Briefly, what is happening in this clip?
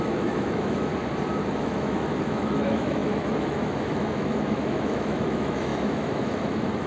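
Steady ambient noise of a busy railway station: a continuous low hum and rumble under a faint murmur of people's voices, with no sudden events.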